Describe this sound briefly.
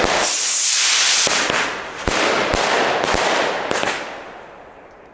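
Weco Poison 16-shot firework battery firing its shots one after another at uneven intervals.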